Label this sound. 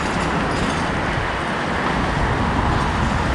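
wind noise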